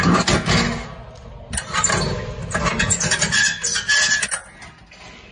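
A pack of Starburst candy being pulled out of a snack vending machine's delivery bin: the bin's metal door rattling and the wrapper crinkling in two bursts of handling, the longer one in the middle, then it goes quiet near the end.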